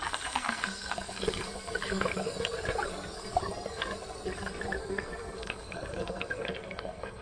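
Running water, steady and continuous, full of small splashes and gurgles, with a faint steady hum underneath.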